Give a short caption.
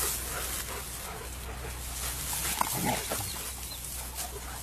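German Shepherds scuffling on grass as one dog corrects another.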